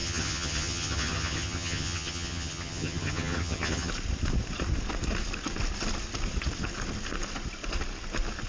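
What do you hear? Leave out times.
Mountain bike riding fast down a dirt forest trail: tyres rolling and crunching over dirt and roots, and the bike rattling and knocking over bumps, with wind rushing on the microphone.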